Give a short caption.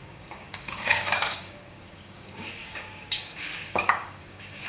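A few quiet clinks and scrapes of a utensil and bowl against a ceramic plate as mustard paste is put onto pieces of raw hilsa fish.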